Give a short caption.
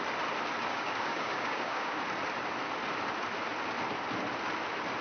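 Heavy rain from a summer cloudburst.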